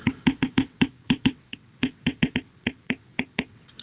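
Stylus tip tapping and clicking on a tablet's glass screen during handwriting: a faint, irregular run of short clicks, about five a second.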